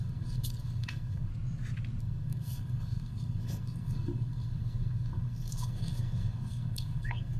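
Soft eating sounds: a person chewing food, with scattered small clicks of a fork over a steady low hum, and a brief rising squeak near the end.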